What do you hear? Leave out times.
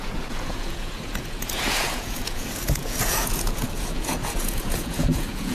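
A knife cutting into the crisp baked bread crust sealing a clay pot.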